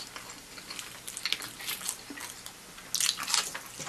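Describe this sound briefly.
Close-miked eating sounds of a person biting and chewing crispy fried chicken: irregular wet mouth clicks, smacks and crunches.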